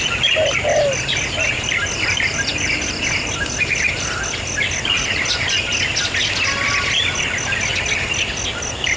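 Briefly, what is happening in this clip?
Many small birds chirping and twittering in quick, overlapping calls, over a steady, evenly pulsing high insect chirp.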